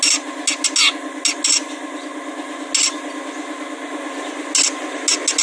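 Long-tailed shrike giving short, harsh calls in quick clusters, some notes sliding downward: a run of calls in the first two seconds, a single one about three seconds in, and another cluster near the end.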